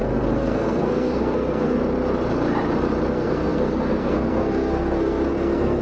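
Go-kart's Predator 212cc single-cylinder four-stroke engine running steadily under throttle as the kart drives along.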